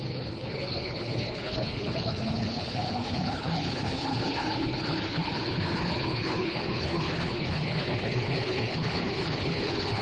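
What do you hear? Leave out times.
A Tobu 9000 series electric commuter train pulling away from the platform, its traction motors whining in a pitch that rises steadily as it accelerates. The wheels rumble and clatter, growing louder as the cars pass close by.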